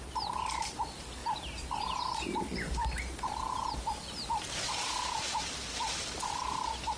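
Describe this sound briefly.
Wild birds calling: many small birds chirping and twittering throughout.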